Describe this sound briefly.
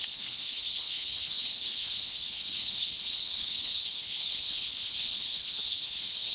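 Crickets chirping in a steady, high-pitched chorus of rapidly pulsing trills.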